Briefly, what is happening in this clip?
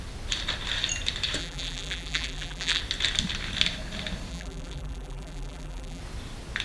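Plastic parts bags crinkling and rustling as they are handled, in several short spells with a few light clicks and taps between them.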